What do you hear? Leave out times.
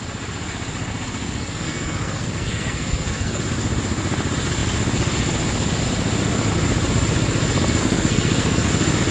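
Helicopter running, its rotor and turbine noise fading in and growing steadily louder, with a high steady whine over a fast low beat.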